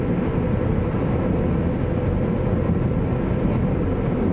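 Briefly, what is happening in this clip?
Sendai Subway Tozai Line linear-motor train running between stations, heard from inside the rear cab.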